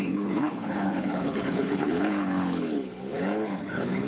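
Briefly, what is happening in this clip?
Honda CR500 two-stroke single-cylinder dirt bike engine revving hard under load as it climbs a steep hill, its pitch rising and falling constantly with the throttle.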